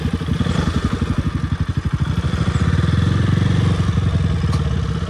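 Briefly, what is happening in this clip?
Motorcycle engine running under way.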